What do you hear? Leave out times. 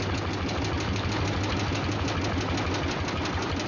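Single-cylinder two-stroke semi-diesel tractor engines running on the road, each firing stroke a distinct knock in a rapid, even beat.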